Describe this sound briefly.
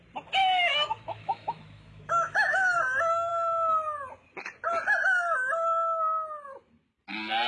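A man imitating farmyard fowl with his voice: a quick run of short clucks.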